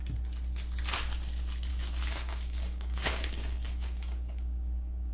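Clear plastic wrapping crinkling and rustling in the hands while a trading card is handled, with a sharp crackle about three seconds in.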